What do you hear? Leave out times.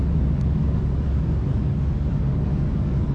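Passenger ferry's engines running with a steady low drone over a broad rushing noise.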